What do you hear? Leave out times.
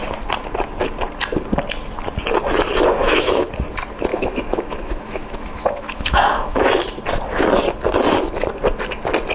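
A person biting and chewing strips of sauce-glazed pork, with wet, irregular eating sounds close to the microphone.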